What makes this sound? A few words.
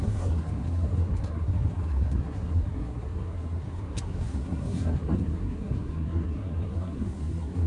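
car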